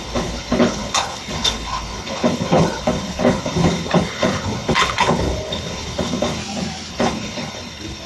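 Hands working inside a steel computer case, handling the motherboard's power cables and connectors: irregular clicks and taps of plastic and metal, the loudest a pair of sharp clicks about five seconds in.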